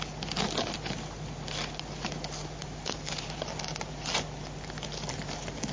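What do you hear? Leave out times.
Land hermit crabs moving their claws and shells up close: irregular clicks, scrapes and creaks of shell.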